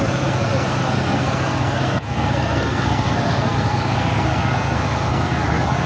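Steady background noise with a constant low hum, briefly broken off about two seconds in.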